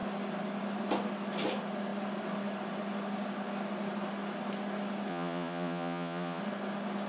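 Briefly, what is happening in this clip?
Ball-peen hammer striking the sheet-metal edge of a welded-in truck bedside patch panel, working it into line.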